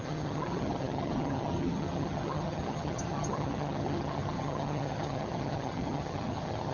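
Spinning reel being wound in, with a steady low purr, over the steady rush of the river current.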